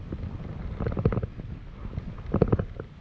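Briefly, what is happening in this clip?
Mountain bike rolling fast down a dirt singletrack trail: a low rumble of tyres and wind noise on the microphone, broken by frequent knocks and rattles from the bike over roots and bumps.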